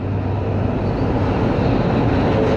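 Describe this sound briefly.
Metro trains in underground stations.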